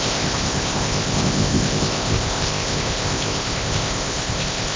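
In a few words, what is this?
rain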